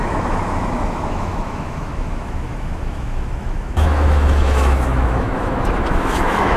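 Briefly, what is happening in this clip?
Road traffic noise mixed with wind and rolling noise from a moving e-bike.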